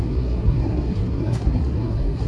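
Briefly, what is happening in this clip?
Airbus A321 cabin noise while the jet rolls on the ground: a steady low rumble from the engines and airframe.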